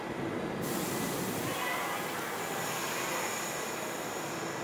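R68 subway train standing at a station platform with its doors open, its equipment rumbling steadily. A loud hiss starts suddenly about a second in and cuts off abruptly at the end.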